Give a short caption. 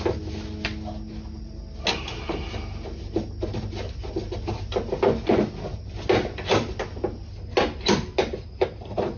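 Irregular clicks, taps and clunks of metal and plastic parts being handled inside a car door, as a power door lock actuator and its rod are worked loose.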